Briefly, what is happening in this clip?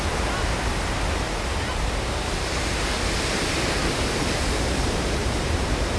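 Ocean surf washing onto the beach: a steady wash of noise, with wind rumbling on the microphone.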